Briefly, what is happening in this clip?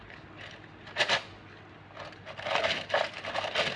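Irregular bursts of light clinking and rattling from small hard objects being handled.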